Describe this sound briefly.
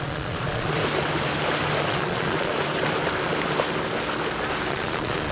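A boat's motor running steadily under way, with water rushing along the hull and wind noise on the microphone.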